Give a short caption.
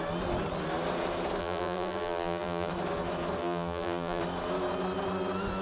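Tricopter's three motors and propellers whining in flight, heard from the onboard camera, the pitch shifting as the throttle changes.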